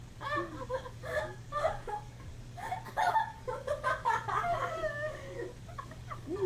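A girl and a woman laughing hard together in repeated short bursts, the loudest peal a little after two and a half seconds in.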